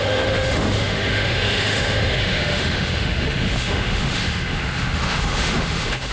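Inflatable dinghy under outboard power: the motor's steady drone with water rushing along the hull and wind buffeting the microphone, easing off about five and a half seconds in as the dinghy comes alongside the sailboat.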